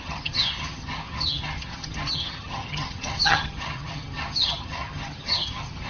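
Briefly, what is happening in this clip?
A sparrow chirping repeatedly.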